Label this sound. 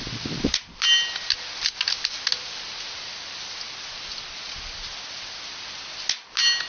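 rifle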